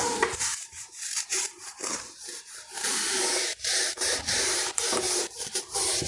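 Scratchy rubbing strokes of writing by hand, in short runs of about half a second to a second with brief breaks between them.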